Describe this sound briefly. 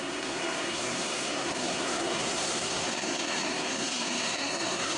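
Align T-Rex 700 RC helicopter, powered by a Wren 44 model gas turbine, flying overhead: a steady turbine whine over the hum of the rotor.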